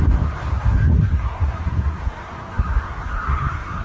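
Low buffeting rumbles on the microphone, strongest at the start and again about a second in, with faint wavering bird calls in the background, loudest late on.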